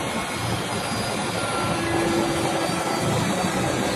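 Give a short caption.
Handheld electric router running at speed, its bit cutting into a carved wooden panel.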